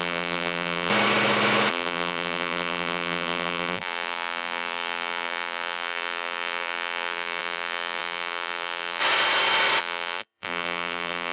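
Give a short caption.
Large turbocharged Mitsubishi S12R diesel engine of a 1250 kW Katolight generator set running steadily.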